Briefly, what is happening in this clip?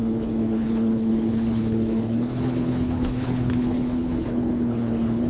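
Sea-Doo GTX 170 personal watercraft's Rotax three-cylinder engine running steadily at part throttle.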